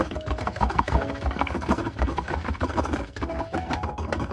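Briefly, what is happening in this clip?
Small wire whisk beating egg and milk in a plastic container: rapid, continuous clicking and rattling of the wires against the container's sides and bottom.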